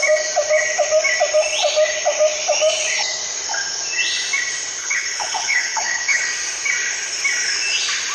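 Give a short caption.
A nature soundscape of insects and birds: a steady high insect drone underneath, bird calls in runs of quick repeated notes and short downward chirps, and three long runs of loud pulsed calls.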